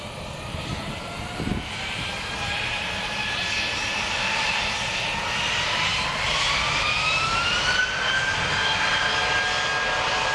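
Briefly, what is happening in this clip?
Airbus A319's two IAE V2500 turbofan engines spooling up to takeoff thrust.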